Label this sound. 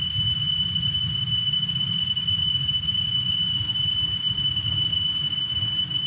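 bell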